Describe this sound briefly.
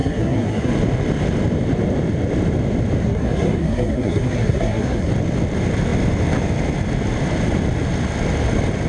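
A 1985 Honda CBX 750P's engine running at road speed under a steady, loud rush of wind and road noise on the bike-mounted camera.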